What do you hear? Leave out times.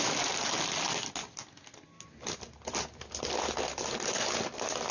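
Clear plastic packaging of a Lego set crinkling and crackling as it is handled: the wrapping film and bags of bricks. It comes in irregular stretches with short pauses.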